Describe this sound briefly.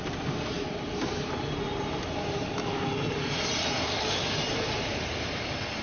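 Freight train of autorack cars rolling past close by.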